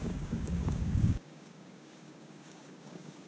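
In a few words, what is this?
wind noise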